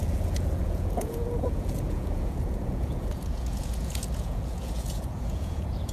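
A hen gives one short, level-pitched call about a second in. A few light clicks follow later, over a steady low rumble.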